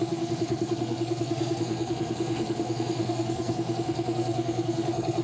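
Air compressor feeding a paint spray gun, running steadily with a fast, even throb.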